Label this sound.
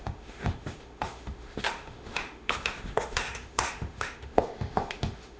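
spoon in bowl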